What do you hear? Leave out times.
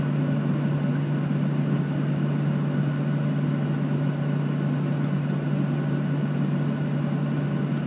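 Steady cabin noise inside a Boeing 737-800 taxiing: a constant low hum from the CFM56-7B jet engines and cabin air system, with a couple of faint ticks.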